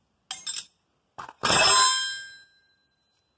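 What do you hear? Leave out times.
Metal tools and parts clinking in short, scattered knocks.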